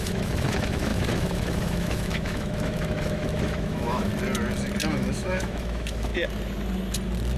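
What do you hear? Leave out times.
Vehicle engine running steadily from inside the cab while driving slowly over a rough dirt road. Its pitch steps a few times, and sharp knocks and rattles of the body and suspension come over the bumps.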